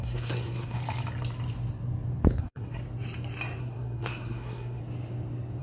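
Hot hibiscus tea poured from a steel saucepan through a mesh tea strainer into a ceramic mug, trickling and splashing for about two seconds. About two seconds in comes a dull thump, then a few light clicks as the strainer is handled.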